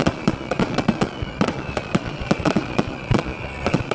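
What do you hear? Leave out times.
Fireworks display: rapid, irregular bangs and crackles of aerial shells bursting.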